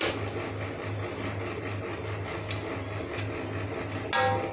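A serving dish knocks against the rim of a cooking pot while boiled rice is scooped in: a sharp knock just after the start, then a louder ringing clink about four seconds in. A low steady hum runs underneath.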